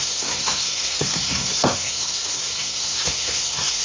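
Water rushing steadily out of a dismantled stop valve in a house water line, a continuous hiss: the supply cannot be shut off, so it is left draining. A couple of light knocks of parts being handled, about one and two seconds in.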